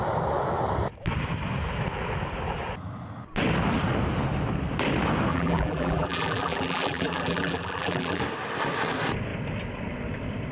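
Heavy guns firing in a military live-fire exercise, from armoured vehicles and artillery. Big blasts with long echoing tails come about 1, 3 and 5 seconds in. A run of quicker, sharper shots follows over a few seconds.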